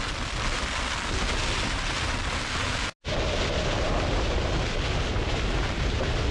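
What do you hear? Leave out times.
Storm wind buffeting a Nortent Vern 2 tent, heard from inside: a heavy rumbling roar on the fabric with driving rain on the flysheet, the walls bowing in under the gusts.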